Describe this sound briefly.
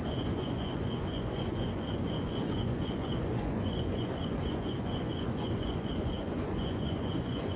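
Crickets chirping in short trains of rapid pulses with brief gaps between them, over a steady high-pitched whine.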